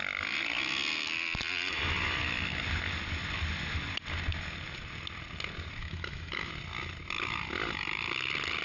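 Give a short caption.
Motocross dirt bike engine heard from a camera mounted on the bike, revving up and easing off again and again as the rider works the throttle around the track. Wind buffets the microphone throughout.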